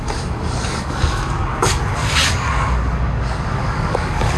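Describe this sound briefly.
Footsteps and handling knocks of someone walking through a travel trailer's interior: scattered light clicks and knocks over a steady low rumble.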